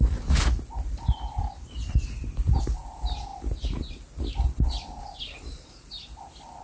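Birds calling: a dove cooing in short low phrases repeated every second or two, with a falling higher call and quick chirps from smaller birds. A few soft knocks, and one sharp knock about five seconds in, the loudest sound.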